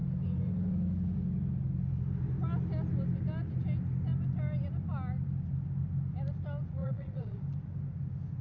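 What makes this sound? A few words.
vehicle engine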